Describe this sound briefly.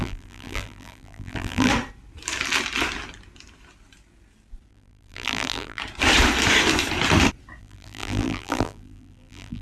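Packaging being handled and unwrapped: crinkling and rustling in stop-start bursts, two of them longer.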